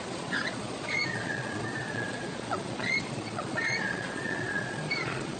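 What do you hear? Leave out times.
Birds chirping and squeaking.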